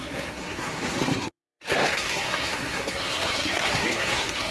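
Small waves lapping and splashing against a rocky riverbank, with wind rumble on the microphone. The sound drops out completely for a moment about one and a half seconds in.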